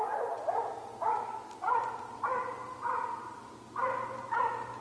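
Mountain cur barking treed, a steady run of chop barks about one every half second with a brief pause a little past the middle: the dog has a raccoon up a tree and sounds confident of it.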